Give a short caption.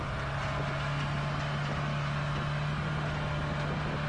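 Can-Am Maverick side-by-side's engine running under way.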